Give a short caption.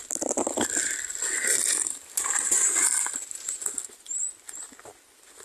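Footsteps on a dry spruce forest floor, crunching needles, cones and twigs, with rustling as the walker moves through the undergrowth.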